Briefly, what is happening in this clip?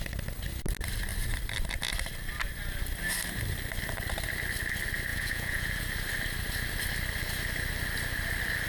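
Steady outdoor background rumble on a helmet camera's microphone.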